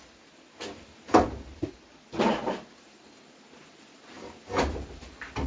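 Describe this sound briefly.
About a dozen knocks and thumps at irregular intervals, like wood being struck or set down during hand building work.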